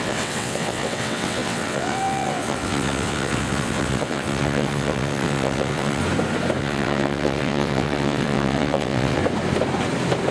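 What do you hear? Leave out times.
Steam locomotive No. 154 pulling its train away, with the passing coaches rumbling and clacking over the rails.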